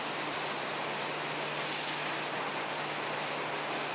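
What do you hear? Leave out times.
Steady rushing noise of falling water, with a faint low hum beneath it.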